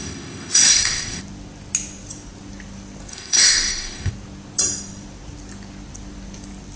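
Metal fork and spoon clinking and scraping against a plate while cutting chicken: four sharp clinks, each fading quickly, with a few lighter taps between them.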